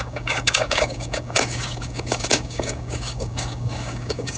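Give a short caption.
Small metal clicks and scrapes from handling a Leica IIIc rangefinder camera as film is loaded, its base plate is fitted back on and its locking key is turned. The clicks come singly and irregularly, a few of them sharper than the rest.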